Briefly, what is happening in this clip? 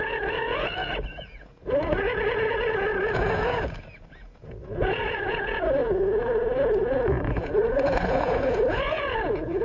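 RC rock crawler's electric drive motor and gears whining in about five throttle bursts with short pauses between them.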